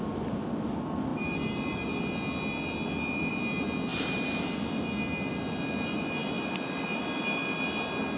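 Belgian SNCB electric multiple unit standing with its equipment running: a steady hum, joined about a second in by a high whine of several steady tones that stops near the end. A short hiss comes about three and a half seconds in.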